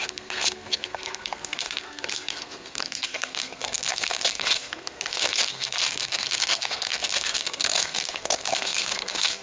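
Foil wrapper of a Pokémon trading card pack crinkling and crackling irregularly as it is handled and opened by hand.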